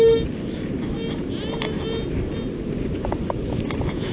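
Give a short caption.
Minelab Sovereign GT metal detector giving a target signal.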